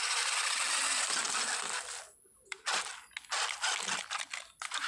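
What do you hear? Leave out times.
Electric drivetrain of a radio-controlled 4x4 car, converted into a small tractor, whining as it drives over dirt. It runs in several spurts with short stops between them, and the pitch rises as it speeds up.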